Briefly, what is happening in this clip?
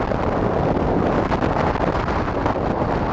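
Wind buffeting a helmet-mounted camera's microphone on a moving trail motorbike, over the engine's steady running. The rush is continuous and loud, with no clear engine note rising above it.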